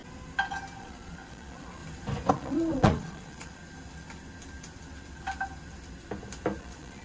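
Kitchenware clinking and knocking: a nonstick frying pan and utensils tapped and set down on a gas stove, several sharp strikes at irregular intervals.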